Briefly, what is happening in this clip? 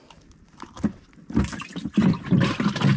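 Water splashing and dripping, with scattered clicks and knocks.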